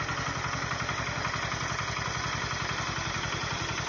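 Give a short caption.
Kentavr MB 1010DE-6 walk-behind tractor's single-cylinder diesel engine running steadily under load while its rotary tiller works through wet soil. It grows fainter as it moves away.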